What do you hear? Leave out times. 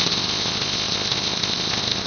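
Chiltern model horizontal mill steam engine running on just a crack of steam while still warming up.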